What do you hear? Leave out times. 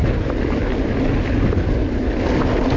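Wind buffeting the camera microphone over the rumble of a mountain bike's tyres on a rough trail, with occasional knocks and rattles.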